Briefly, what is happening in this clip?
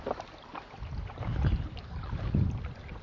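Wind buffeting the microphone as an uneven low rumble, with a few sharp clicks and knocks, such as shoes on loose stones.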